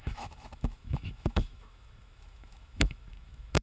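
Handling noise from a RODE VideoMic Go shotgun microphone as fingers grip and adjust its body, heard through the microphone itself at +20 dB gain. It is an uneven run of clicks and knocks, with two sharp, loud clicks about three seconds in and near the end as the gain is switched back down toward 0 dB.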